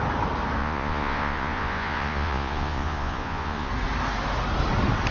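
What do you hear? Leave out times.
Road traffic.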